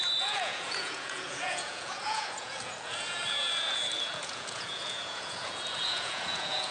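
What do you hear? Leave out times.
Busy indoor volleyball tournament hall: volleyballs struck and bouncing on the hardwood courts, short high shoe squeaks, and players' voices calling, all echoing in the big hall.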